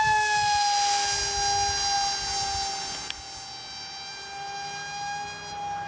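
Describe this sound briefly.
Multiplex FunJet RC pusher jet's Plettenberg Moskito brushless electric motor and small APC propeller whining at high power, high-pitched with many overtones.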